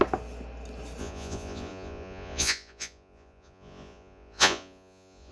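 Coke can being opened by its pull tab: a couple of small clicks as fingers work the tab, a sharp crack a little under two and a half seconds in, then a louder pop with a brief trailing fizz near four and a half seconds in as the carbonated can's seal breaks.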